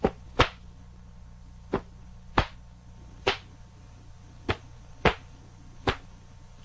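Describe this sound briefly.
Sharp snaps of a taekwondo uniform (dobok) cracking with each punch, block and strike of a poomsae. About a dozen separate cracks come at uneven intervals, with faint steady hum underneath.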